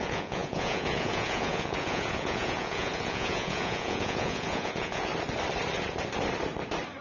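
A string of firecrackers going off: a dense, rapid crackle of bangs that stops about six and a half seconds in.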